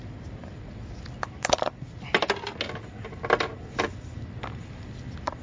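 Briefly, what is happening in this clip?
Clicks and light knocks of metal spacers against a plastic snowmobile bogie wheel's hub as the wheel is handled and turned by hand to check its bearings. The bearings sound fine, with no grinding.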